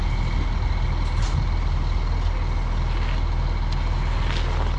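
Heavy diesel truck engine running steadily, the concrete pump truck standing by to pump the slab pour, with a faint steady whine over it and a few light clicks.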